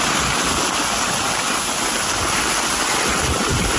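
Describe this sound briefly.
Wind blowing across the microphone: a steady rushing noise that swells and dips unevenly.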